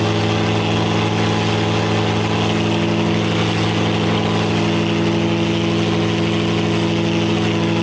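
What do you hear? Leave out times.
Helio Courier's geared six-cylinder engine and propeller running at takeoff power through the ground roll on grass and the lift-off.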